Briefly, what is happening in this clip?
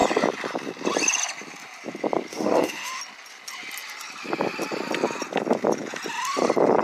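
A Redcat Volcano 18 small electric RC monster truck is driven in short bursts of throttle. Its motor whines up and down in pitch, and its tyres scrub over concrete and the ramps, with brief pauses between runs.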